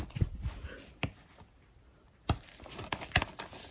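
Crinkling and clicking of a plastic Blu-ray case being handled and unpacked: scattered crackles, then a brief near-silent pause and a sharp click about two and a half seconds in, followed by more faint crinkling.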